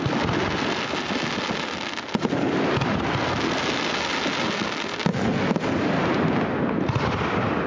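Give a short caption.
Aerial fireworks shells bursting in a dense, continuous barrage of bangs.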